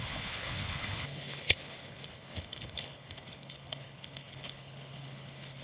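Outdoor stream-and-wind noise, then a sharp lighter click about 1.5 s in as a small camp burner is lit, followed by a scatter of faint ticks over the next few seconds.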